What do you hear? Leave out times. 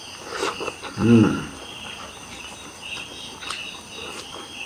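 Crickets chirping steadily at night, a high pulsing trill.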